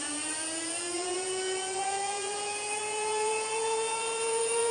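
KaVo Type 4015 brushless high-speed spindle, driven by a cheap RC car speed controller, whining as it is slowly sped up. The whine rises steadily in pitch and levels off near the end, as the spindle nears the top speed that its back EMF allows on the controller's 13-volt limit.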